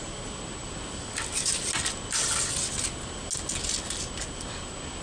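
Small plastic clicks and rustles as a doll's plastic fairy wings are handled against a wooden tabletop. They come in a few short scratchy bursts, mostly between about one and four seconds in.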